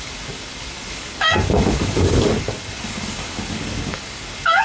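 An animal's short, high-pitched call, twice: once about one and a half seconds in and again near the end, with soft low noise after the first.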